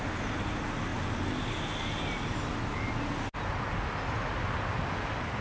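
Wind blowing across an open field and buffeting the microphone: a steady rushing with a heavy low rumble. The sound cuts out for an instant just past halfway.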